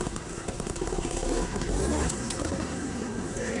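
Trials motorcycle engine idling with even, rapid firing pulses, then given a sharp blip of throttle about two seconds in, its pitch falling away slowly afterwards.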